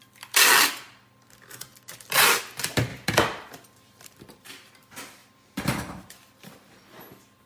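Packing tape being pulled off a handheld tape dispenser to seal a cardboard box: four short, loud ripping rasps, the first about half a second in and the loudest, with light knocks of the box and dispenser on the counter between them.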